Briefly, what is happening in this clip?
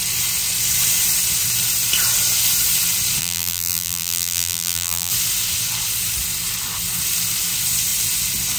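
Cherry tomatoes tipped into hot butter and bacon grease in a nonstick sauté pan, sizzling loudly and steadily as they are stirred with a spatula; the sizzle jumps up as they go in.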